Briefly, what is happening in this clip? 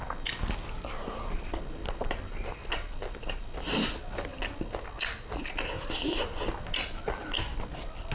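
Close-miked chewing of rice and pork curry eaten by hand: wet mouth clicks and lip smacks at irregular intervals.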